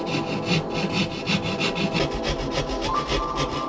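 A hand knife sawing through gypsum plasterboard in quick, even back-and-forth scraping strokes.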